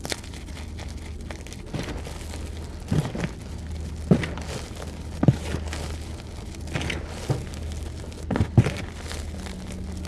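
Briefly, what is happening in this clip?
Hands squeezing and crumbling powdered gym chalk: a run of soft crunches and sharp crackles as the chalk breaks and compresses, over a steady low hum.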